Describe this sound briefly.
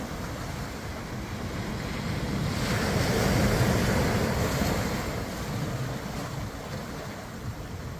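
Ocean surf breaking on a sandy beach.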